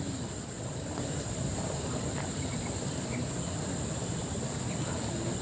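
Insects chirring in a steady high-pitched drone, with a single faint click about half a second in.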